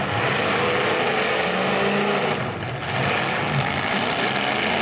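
Several demolition derby cars' engines running and revving together as the cars push against each other.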